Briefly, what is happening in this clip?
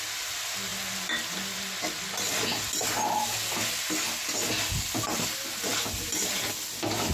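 Spatula scraping and stirring potato and cauliflower in a kadhai over a steady sizzle of frying, as gram flour is worked into the vegetables.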